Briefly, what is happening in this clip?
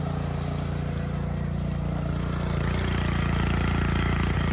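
Trâu Vàng mini tiller's 7 hp four-stroke OHV petrol engine running steadily as the machine tills soil, its note shifting slightly a couple of times.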